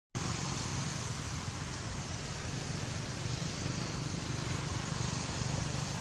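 Steady low rumbling outdoor background noise, cutting out for a moment just after the start.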